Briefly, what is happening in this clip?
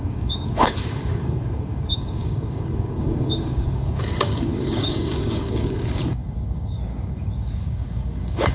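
Golf club heads striking balls off the tee.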